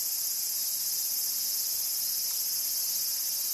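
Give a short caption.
Loud, steady, high-pitched chorus of insects.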